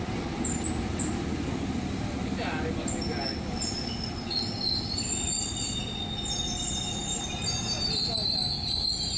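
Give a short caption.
Ex-JR East 205 series electric commuter train moving slowly alongside a station platform, with a steady rumble of wheels on rail.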